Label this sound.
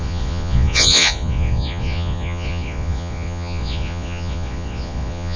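parrot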